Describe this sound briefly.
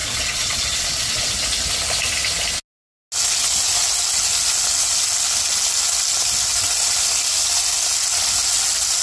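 Salted anchovies sizzling as they fry in oil in a metal pan, with a spoon clicking against the pan as the fish are turned.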